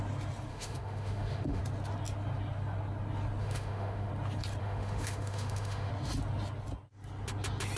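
Small clicks and rustles of gloved hands handling a paper note and an opened phone with a burnt battery, over a steady low hum. One sharper click comes about one and a half seconds in, and a knock about six seconds in.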